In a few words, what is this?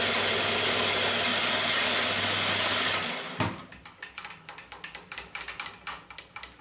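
milling machine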